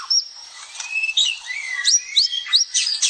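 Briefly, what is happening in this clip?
White-rumped shama (murai batu) singing: a loud, near-continuous stream of varied whistled phrases with quick up-and-down sweeping notes and chattering runs, broken by a few short pauses.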